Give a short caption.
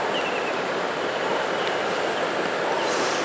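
Steady outdoor ambience: an even, soft hiss with a few faint bird chirps.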